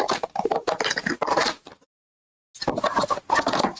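Cardboard trading-card hobby box being handled and opened: dense scraping and rustling of cardboard with sharp clicks. It stops for about a second midway, then resumes.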